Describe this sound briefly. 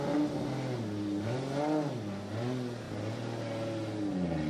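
Toyota GT86 with a swapped-in single-turbo 2JZ straight-six, stationary and being free-revved. The engine note climbs and falls in a series of revs.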